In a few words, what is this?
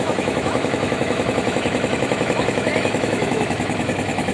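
boat engine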